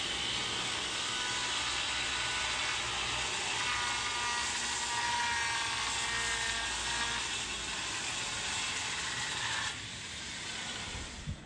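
Power saw cutting fiber-cement (Hardie) siding board, a loud steady cutting noise with a faint wavering whine, dropping off about nine and a half seconds in.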